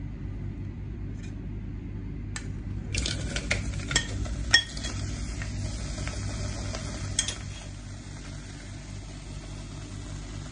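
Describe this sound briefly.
Kitchen handling sounds: a steel spoon and food clinking and knocking against an aluminium pressure cooker while spices are added to chopped raw mango.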